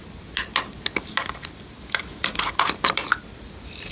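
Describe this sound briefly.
Glossy slime being squeezed, folded and stretched by hand: irregular sticky crackles and small pops, with quiet gaps between.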